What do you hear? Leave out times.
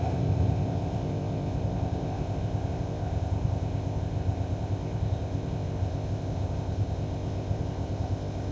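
Single-engine ski plane's engine and propeller running steadily and loudly, heard from inside the cabin, as the plane slides across glacier snow on its skis.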